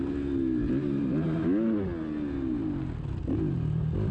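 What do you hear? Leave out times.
Motocross dirt bike engine revving up and dropping again and again as the rider throttles on and rolls off.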